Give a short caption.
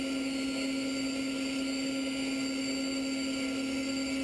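DeHoff 218 four-spindle gun drilling machine running while gundrilling hollow-stem engine valves: a steady, unbroken machine drone with one strong constant tone over a hiss.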